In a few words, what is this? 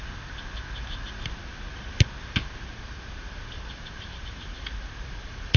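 football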